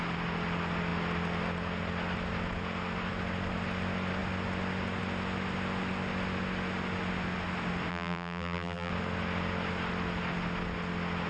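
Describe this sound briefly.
A vehicle's engine running at a steady cruising speed under a constant rush of tyre and road noise.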